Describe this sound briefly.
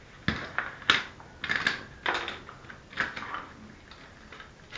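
Hard plastic toy pieces clicking, tapping and rattling as a plastic playset and its small parts are handled and fitted together.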